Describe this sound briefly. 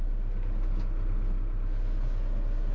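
Caterpillar backhoe loader's diesel engine running steadily, heard from inside the cab.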